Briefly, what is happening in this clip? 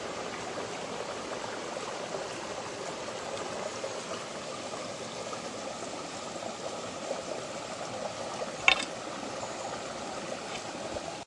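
Shallow mountain stream running over mossy rocks: a steady rush of water.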